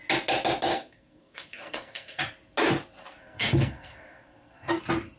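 Kitchen handling sounds: a plastic container clicking and knocking as it is handled. There is a quick flurry of taps about half a second in, scattered light taps, and a heavier knock a little before four seconds as it is set down on the counter, then two light taps near the end.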